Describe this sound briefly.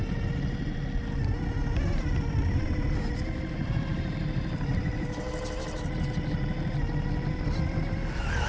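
Losi Night Crawler RC rock crawler's electric motor and geared drivetrain whining steadily as the truck crawls over rocks, over a low rough rumble.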